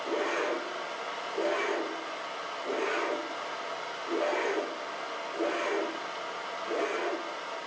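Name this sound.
metal lathe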